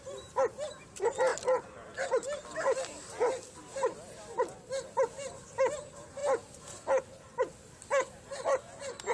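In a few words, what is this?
dog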